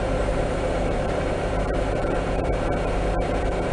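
Steady low background hum with faint hiss: the room noise of a home recording set-up, with no distinct events.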